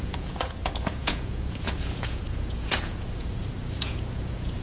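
Handling noise around a monitor lizard: irregular sharp clicks and small taps, about a dozen in the first three seconds, the loudest about half a second and three seconds in, then fading to a faint steady background.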